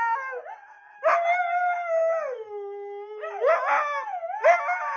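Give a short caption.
Siberian huskies howling.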